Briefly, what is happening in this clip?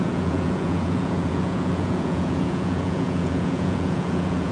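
Multiquip DCA150 portable diesel generator running steadily: its diesel engine gives a loud, even drone with a strong low hum that holds unchanged.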